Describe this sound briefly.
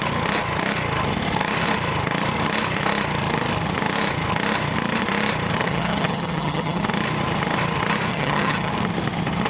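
Onboard sound of a caged dirt-track kart's small engine running steadily at low revs, with a constant rattle of the chassis and camera mount.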